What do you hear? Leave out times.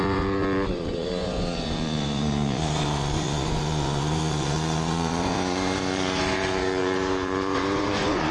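Zongshen 160 cc single-cylinder pit bike engine at racing revs, heard onboard. The pitch climbs through the gears and drops sharply several times as the rider brakes and shifts down for corners.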